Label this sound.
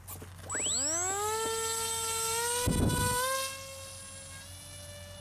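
RC plane motor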